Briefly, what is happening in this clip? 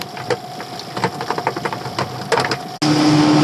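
A small outboard motor drives an open fishing boat through the sea, with water washing along the hull.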